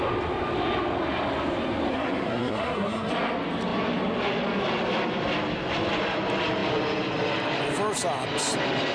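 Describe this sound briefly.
Twin-engine jet airliners passing low overhead one after another.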